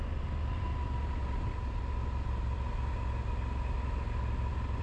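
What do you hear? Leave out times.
Motorcycle engine running at a steady road speed, with wind rushing past the bike and a thin steady whine above the rumble.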